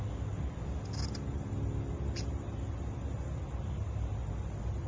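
Steady low outdoor rumble with a faint, even hum, under a high hiss; two faint ticks about a second and two and a half seconds in.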